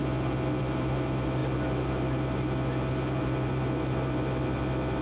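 Boeing 757-200's Pratt & Whitney PW2000 turbofan engine running at climb power, heard inside the passenger cabin: a steady drone with a strong low hum and a few higher steady whining tones.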